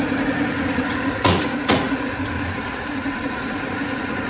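Sysform D-50P semi-automatic paper drill's motor running steadily with a steady hum, and two sharp clicks about a second and a half and two seconds in.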